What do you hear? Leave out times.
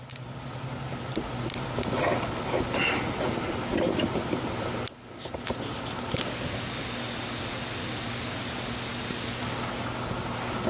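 Steady low hum of room tone with scattered clicks and knocks from handling, and a few sharp clicks.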